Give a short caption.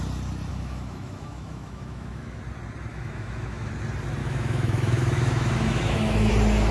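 Road traffic going by on a town street.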